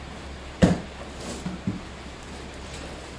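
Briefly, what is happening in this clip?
Long cardboard box of brush-cutter shafts being opened and shifted on a concrete floor.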